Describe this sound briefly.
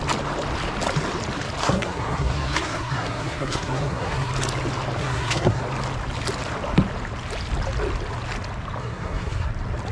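Kayak paddles dipping and splashing in the water, stroke after stroke, with wind on the microphone.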